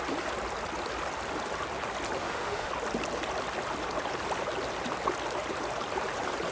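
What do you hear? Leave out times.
The Spree river's water rushing in a steady, even flow.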